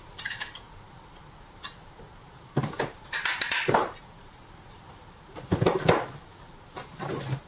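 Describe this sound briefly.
Metal parts being handled: sharp clinks, clatters and short scrapes of metal on metal, in irregular bursts.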